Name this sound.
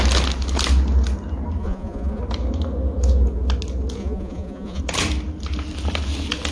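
paper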